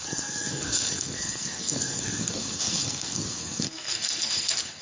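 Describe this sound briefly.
Mustard greens simmering in an aluminium wok over a wood fire, a steady hiss with a ladle stirring and knocking against the pan.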